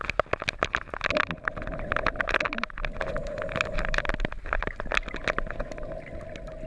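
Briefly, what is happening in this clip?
Underwater sound.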